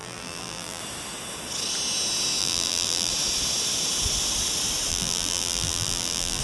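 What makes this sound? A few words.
cicada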